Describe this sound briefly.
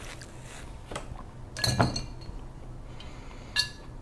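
Tableware clinking: a few sharp, light knocks with a brief ring, over soft rustling from the table.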